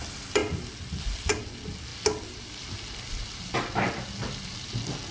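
Butter melting and sizzling in a hot nonstick frying pan: a steady frying hiss, broken by a few sharp pops every second or so.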